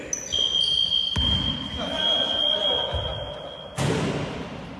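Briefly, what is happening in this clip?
A basketball bouncing on a hardwood gym floor, with sharp thuds echoing in a large hall, and players' voices calling out.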